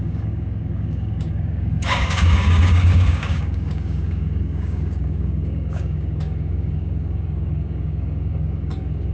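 ATV engine idling steadily on stale fuel, smoking blue, which is put down to bad gas after months unused. About two seconds in it runs louder and harder for a second or so, with a hiss, then settles back to idle.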